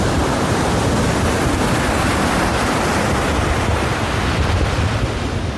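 Ocean surf breaking and washing up the sand. The hiss swells a second or two in and eases off near the end, over a low, gusty buffeting of wind on the microphone.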